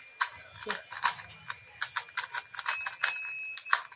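A 2x2 Rubik's cube being turned fast by hand, its plastic layers clicking in quick, irregular clacks. A thin steady high tone sounds for nearly a second about three seconds in.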